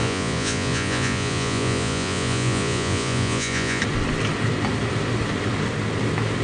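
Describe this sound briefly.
Vegetables sizzling as they fry in a large pot, with a wooden spoon stirring and scattered clinks and knocks against the pot and a bowl. A steady low hum runs underneath.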